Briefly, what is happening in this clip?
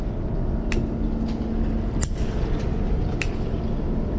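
Water sloshing and lapping against a fishing boat's hull over a steady low hum.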